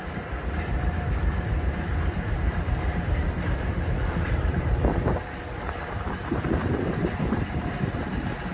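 Diesel locomotive engine running with a steady low rumble, heard close alongside, with wind buffeting the microphone and a louder gust near the end.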